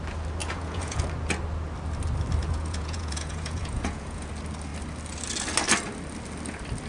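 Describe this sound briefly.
Bicycle drivetrain turned by hand: the rear hub's freehub pawls tick fast and steadily as the wheel spins.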